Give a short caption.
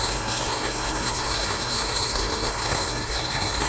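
Bench grinder running steadily while small plastic toy-car wheels are held against the grinding wheel to grind out their insides, a continuous grinding noise over the motor's hum.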